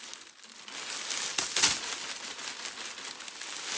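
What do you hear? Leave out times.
Plastic shipping bag crinkling and rustling as it is shaken upside down and its contents are dumped out, with a couple of thumps along the way.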